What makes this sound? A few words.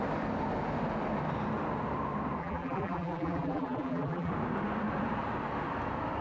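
traffic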